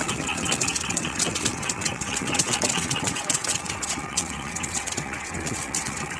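Fishing boat's engine idling steadily, with frequent sharp clicks and knocks over it.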